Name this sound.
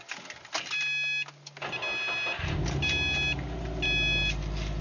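car engine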